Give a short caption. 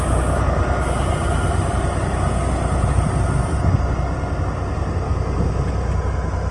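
Railway overhead-equipment inspection car running along the track and moving away, a steady low rumble that slowly grows quieter.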